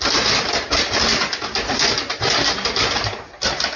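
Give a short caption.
Brown paper grocery bag rustling and crinkling as it is handled.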